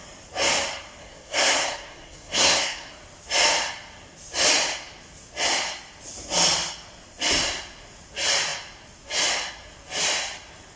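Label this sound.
breathing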